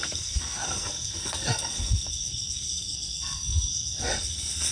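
Steady high chirring of night insects, with a few soft low bumps and rustles from handling close by, the loudest about two seconds in.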